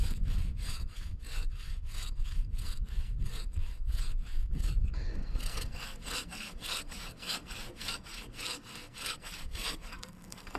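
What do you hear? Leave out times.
Bow saw cutting through a tree branch by hand.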